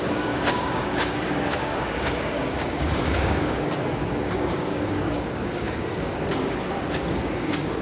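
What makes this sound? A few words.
footsteps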